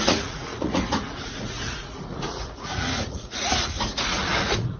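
A rolled canvas sliding out of a cardboard mailing tube, paper rubbing and scraping against the inside of the tube in a few uneven pulls.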